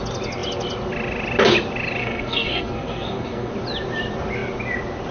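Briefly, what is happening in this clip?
An egg cracked against the rim of a plastic bowl.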